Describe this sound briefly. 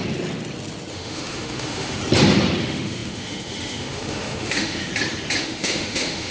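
MIG welding on steel plate with a Fimer TM500 welder: a steady crackle and hiss from the arc, with four loud thumps echoing through the metal shop.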